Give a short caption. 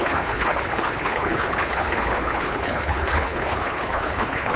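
A congregation applauding.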